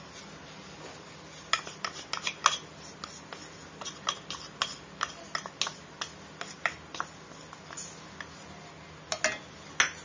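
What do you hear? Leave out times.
Wooden spatula knocking and scraping in a nonstick pan as ghee is spread around it, with handling of a ceramic cup.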